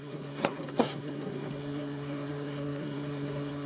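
A steady low motor hum, with two light clicks of small cleaning items being handled on the bench about half a second and a second in.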